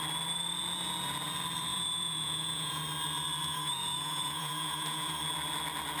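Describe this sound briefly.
A homebuilt drone's motors and propellers whining steadily, loud and close, as picked up by the camera it carries. The pitch wavers slightly through the flight.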